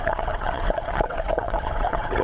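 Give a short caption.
Pool water churning and splashing from a swimmer's front crawl, heard from a camera at and below the water surface.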